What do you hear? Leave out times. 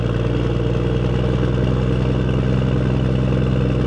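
A vehicle engine running steadily at low revs.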